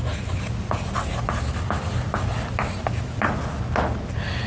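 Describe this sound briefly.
Chalk writing on a chalkboard.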